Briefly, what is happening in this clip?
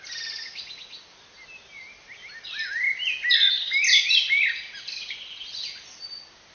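A songbird singing.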